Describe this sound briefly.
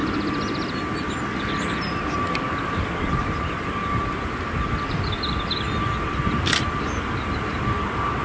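ATR 72-600 twin-turboprop on final approach: a steady drone and low rumble from its engines and propellers.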